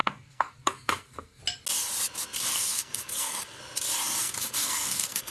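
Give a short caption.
A run of sharp snapping cuts as a knife trims insole board.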